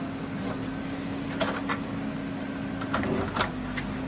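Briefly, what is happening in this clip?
JCB backhoe loader's diesel engine running steadily under hydraulic load, its pitch wavering slightly as the backhoe arm works.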